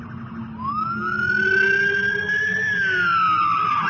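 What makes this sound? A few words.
siren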